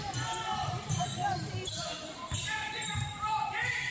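A basketball being dribbled on a hardwood gym floor, with repeated short bounces, in a large echoing gym.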